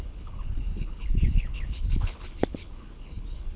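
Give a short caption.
Water sloshing and splashing as hands work inside a bamboo polo fish trap in shallow river water, with a few sharp clicks.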